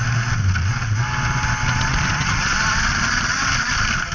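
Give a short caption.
Small engine of a radio-controlled model car, running continuously and revving up and down as it drives over grass.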